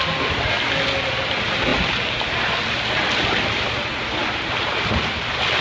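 Swimmers splashing through the water in an indoor pool, a steady wash of water noise, with a couple of short knocks near the end.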